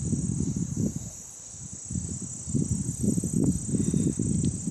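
Wind buffeting the microphone in irregular low rumbles, in two spells with a short lull between, stopping abruptly near the end. Behind it runs a steady high-pitched drone of insects.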